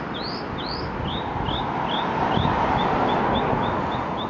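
A bird repeating a short rising chirp over and over, about three a second at first and quickening to about four a second, over a steady hum of street traffic.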